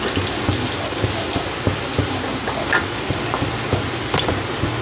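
Sesame seeds frying in a shallow layer of hot oil in a pan, giving a faint, crackling sizzle full of small ticks, while a wooden spoon stirs them. Two sharper clicks come about three and four and a half seconds in.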